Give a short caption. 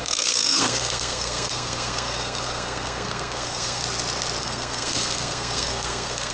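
Charcoal-grilled chicken (dakgalbi) sizzling on a wire grate over glowing charcoal, with three brief, louder hisses spread through, over a steady low hum.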